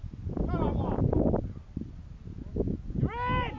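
Men shouting across a football pitch: a short shout about half a second in and a long, drawn-out call near the end. Under the first shout there is a loud rumble of microphone noise.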